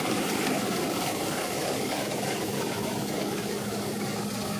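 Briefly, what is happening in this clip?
Malkit Champion track-type combine harvester running under load as it cuts and threshes paddy.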